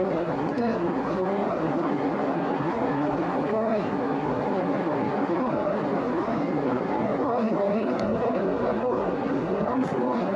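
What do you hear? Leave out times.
Steady cabin noise of a Boeing 777-300ER airliner in flight, an even rush that never lets up, with faint voices underneath. A few light rustles of menu pages being turned can be heard.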